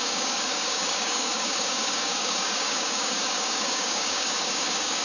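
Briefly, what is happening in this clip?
Waterfall pouring down a rock face and splashing onto the rocks below: a steady, even rush of falling water.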